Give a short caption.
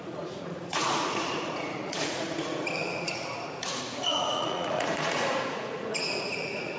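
Badminton rackets striking a shuttlecock in a fast doubles rally, with a series of sharp cracks.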